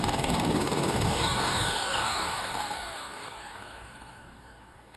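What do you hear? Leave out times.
Electric RC buggy's Tekin 4600kV four-pole brushless motor whining, its pitch sweeping up and down again and again as the throttle is punched and let off, over drivetrain and tyre noise on asphalt.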